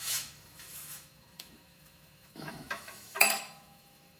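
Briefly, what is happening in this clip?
Steel wrench clinking against the nuts of a bearing puller as it is fitted and turned to draw a drill press spindle bearing, a scatter of sharp metal clicks with brief ringing.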